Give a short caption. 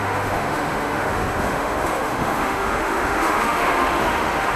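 Wind buffeting an action camera's microphone while cycling, with steady rolling rumble.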